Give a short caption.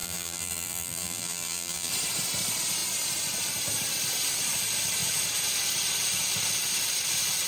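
Steam hissing out of the pipe nozzle of a homemade oil-drum boiler. The hiss is loud and steady.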